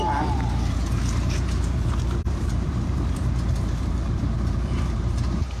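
Concrete mixer truck's diesel engine running steadily with a low hum while its drum discharges concrete down the chute; the engine sound drops a little near the end.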